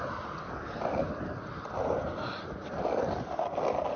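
Skateboard wheels rolling over a rough asphalt road shoulder, with a shoe scraping the road in repeated pushes that make the noise swell every second or so.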